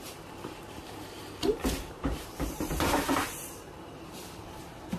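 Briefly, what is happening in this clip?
Scattered knocks, clicks and bumps of things being handled in a kitchen.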